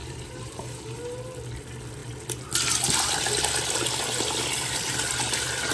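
Water pouring in a steady stream into a cooking pot of fried chickpea masala, starting about two and a half seconds in.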